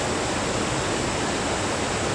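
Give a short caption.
A waterfall pouring in a steady, unbroken rush of falling and splashing water.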